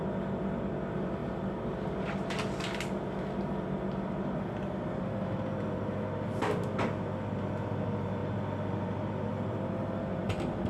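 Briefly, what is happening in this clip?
Epson L4160 ink-tank printer's mechanism at work after a button press.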